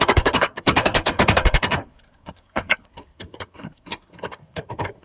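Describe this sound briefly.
Sheet-metal parts of a Soviet electric shashlik maker being handled and fitted together: scattered clicks, knocks and rattles of thin metal.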